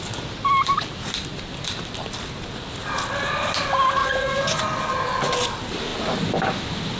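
Domestic fowl calling: a short call about a second in, then one long call of about two and a half seconds, with short sharp chirps over it.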